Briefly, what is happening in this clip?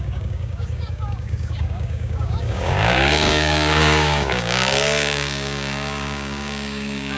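Side-by-side engines running hard.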